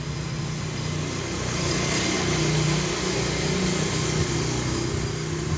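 A motor running steadily, a low hum that swells a little about halfway through.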